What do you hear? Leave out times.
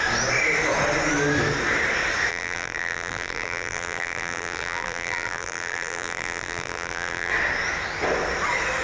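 Several 1:10 electric RC touring cars with 17.5-turn brushless motors racing together.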